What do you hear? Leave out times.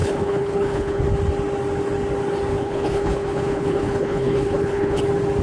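A steady machine hum at one pitch.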